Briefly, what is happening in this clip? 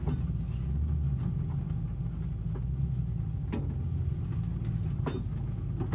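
Unimog engine running steadily under load as it crawls along a rough forest trail, heard from inside the cab.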